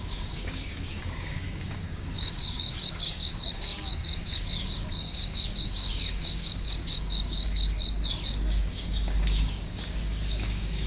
金龍湖, Xizhi Dist., New Taipei City - at the lakes
Bird calls, Morning at the lakes, Insect sounds, Aircraft flying through, Many elderly people
Binaural recordings, Sony PCM D50